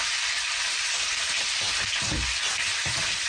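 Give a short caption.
Bacon and mini sausages sizzling steadily in a frying pan, with a few scrapes and knocks of a utensil stirring them.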